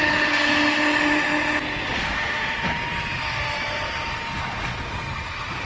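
Suzuki outboard motor running under throttle, a steady engine whine over churning water. The engine note changes about one and a half seconds in, then holds steady.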